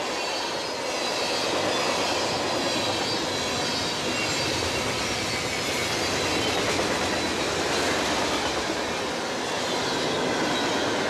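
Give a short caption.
Freight train cars rolling past at close range: the steady rumble and clatter of steel wheels on the rails, with a thin wavering squeal from the wheels.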